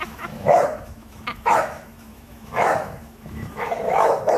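American Bully dog barking in about four separate barks, the last one drawn out.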